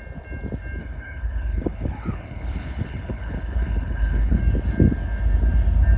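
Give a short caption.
Freight train of diesel locomotives and tank cars passing.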